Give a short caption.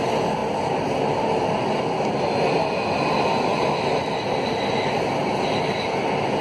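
Alstom AS 02 steel-wheel metro train running along the line, heard from inside the car as a steady rumble of wheels on rail.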